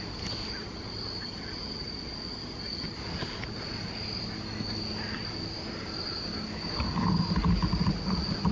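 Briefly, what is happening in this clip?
Steady high-pitched insect chorus droning through the woods.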